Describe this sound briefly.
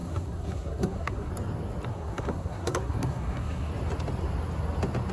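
Small plastic clicks and scrapes from a headlight bulb's wiring connector being worked onto the bulb base inside the headlight housing, over a steady low hum. The clicks are scattered.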